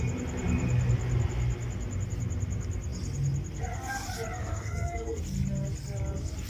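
Insects trilling in a fast, even, high pulse over a steady low rumble, with a few sharp clicks around four seconds in.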